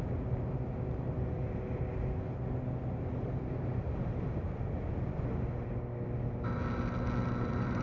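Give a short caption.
A 2009 Yamaha FZ1N's inline-four engine, fitted with a Vance and Hines slip-on exhaust, running at a steady cruise with wind and road noise.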